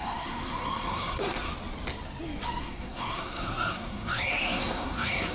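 Brushless motor of a Remo Hobby Dinosaurs Master 5 RC monster truck on a 3S battery, whining and rising and falling in pitch as the truck speeds up and slows. There is a sharp knock about a second in.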